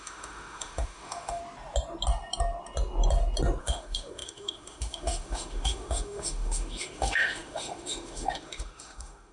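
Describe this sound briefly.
A small coil whisk beating eggs in a glass bowl, its wires ticking and clinking against the glass in quick, dense strokes.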